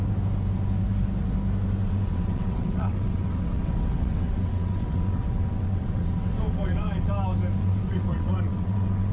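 Twin Volvo Penta D4 270 hp diesel engines on IPS drives running steadily at speed, heard from inside the boat's enclosed helm cabin as a loud, even drone with a thin steady whine over it.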